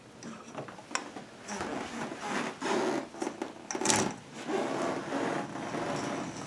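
Plastic K'NEX balls rolling along a K'NEX ball machine's tubing track, a steady rolling sound, with a few sharp plastic clicks as balls are picked up and set onto the rails, the loudest about four seconds in.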